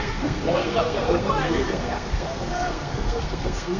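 Players' voices calling out across a football pitch: several overlapping shouts and calls, distant enough that no words come through clearly.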